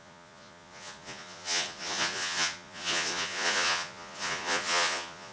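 Paper packet of baking soda crinkling and rustling in the hand as it is opened and scooped from. It comes in several irregular bursts of crackling, starting about half a second in and dying down near the end.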